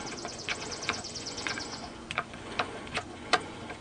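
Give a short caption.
An oil drain plug on a diesel truck's oil pan being turned out by gloved fingers, with irregular light ticks and clicks throughout.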